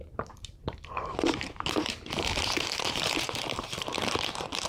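Chocolate bar wrapper being handled and crumpled: a sharp crackle about one and a half seconds in, then continuous crinkling and rustling.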